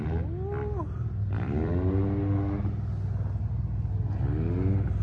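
Motorbike engine revving three times, each rev a rising whine that climbs and then drops away, over a steady low engine rumble.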